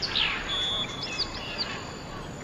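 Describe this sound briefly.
Songbirds singing and calling over a steady background hiss: assorted short whistles, chirps and trills.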